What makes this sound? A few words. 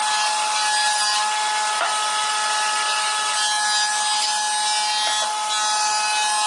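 workshop noise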